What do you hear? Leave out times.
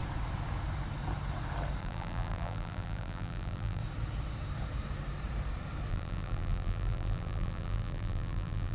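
Police water cannon truck with its engine running in a steady low rumble.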